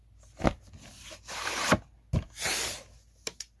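A VHS cassette being slid out of its cardboard sleeve: a sharp click, a scraping rustle of cardboard against plastic, another click and a shorter rustle, then a few small ticks near the end.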